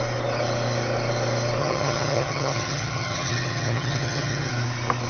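Samson Advanced horizontal single-auger slow juicer running, its motor giving a steady low hum as kale is fed into the chute and chewed by the auger.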